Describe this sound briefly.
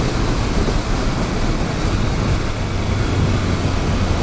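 Wind rushing over the microphone of a riding motorcycle at road speed, with the Triumph Speed Triple 1200 RS's three-cylinder engine running underneath.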